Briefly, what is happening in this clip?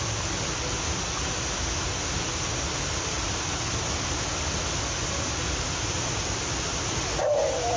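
Steady rush of a waterfall, white water pouring over a rock ledge into a churning pool.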